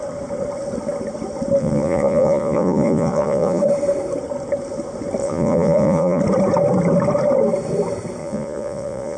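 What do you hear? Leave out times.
Scuba regulator breathing underwater.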